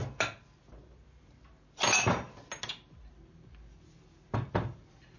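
Metal parts of a LOMO Kinap 4A32 loudspeaker's magnet assembly clanking and clinking as they are handled and set down. A few knocks come at the start, the loudest clank with a short ring about one and a half seconds in, and one more knock near the end.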